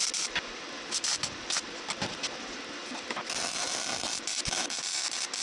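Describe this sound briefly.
Electric arc welding on a rusty steel fuel tank, a loud spitting crackle. A few sharp clicks come first.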